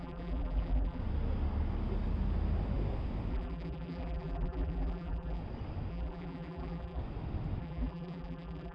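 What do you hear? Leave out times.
City street traffic: a steady wash of road noise.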